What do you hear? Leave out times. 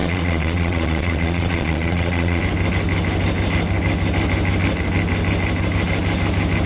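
Foden steam wagon running along the road, heard from on board: a steady mechanical clatter with a fast, even beat from its engine and running gear.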